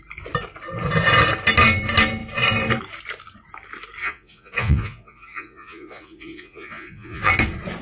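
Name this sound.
cutlery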